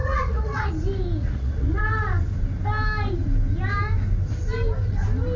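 Children's voices chattering and calling out in short high-pitched phrases, over a steady low rumble inside a train.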